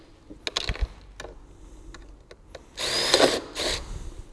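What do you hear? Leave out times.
Cordless AEG drill-driver spinning out the plastic bumper's fog-light screws in several short bursts, its motor pitch rising and falling with each one. Small clicks and rattles of handling come between the bursts.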